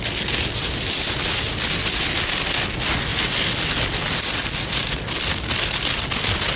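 Rustling and scratching from a nylon jacket rubbing against a phone's microphone as the phone is handled, with irregular crinkly scrapes over a low rumble.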